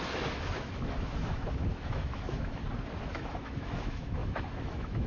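Wind buffeting the microphone over the steady wash of water along the hull of a small wooden sailing dinghy under sail.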